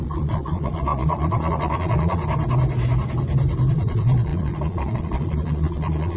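Brown coloured pencil shading on sketchbook paper: a faint, steady scratching of the lead against the paper.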